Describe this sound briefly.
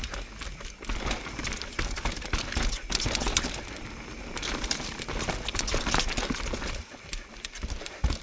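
Mountain bike descending a rough trail at speed, its tyres and frame clattering over the ground in a rapid, irregular string of knocks, with wind rumbling on the microphone.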